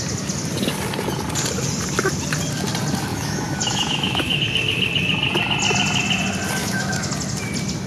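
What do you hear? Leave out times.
Rural outdoor ambience.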